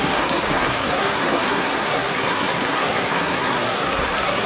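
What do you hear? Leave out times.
Steady hiss of rain falling, with scattered faint ticks of drops.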